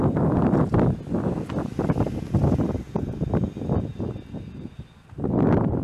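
Wind buffeting the microphone in loud, irregular gusts, easing briefly about five seconds in before rising again.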